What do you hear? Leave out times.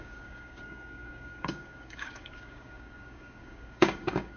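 Liquid egg whites poured from a glass measuring cup into a bowl of cracked eggs, a soft pouring and dripping of liquid. A few sharp knocks come from the glass cup being handled and set down on the glass stovetop.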